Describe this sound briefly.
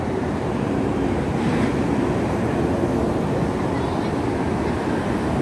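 Expressway traffic.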